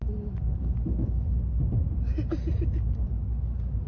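Steady low rumble of a bullet train running, heard inside the passenger carriage, with a few short higher sounds about two and a half seconds in.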